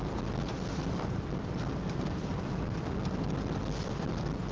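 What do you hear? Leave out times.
Steady low road and engine rumble inside a moving car's cabin, with scattered faint crackles over it.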